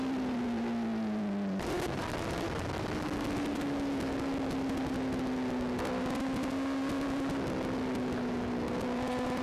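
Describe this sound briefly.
Kawasaki ZX-10 superbike's inline-four engine at racing speed, heard onboard with wind rush, its note sliding slowly down and up as the bike slows and accelerates.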